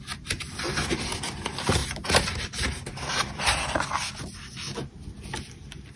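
Loose sheets of printed paper being lifted, turned over and slid across a tabletop: a series of short papery rustles and scrapes.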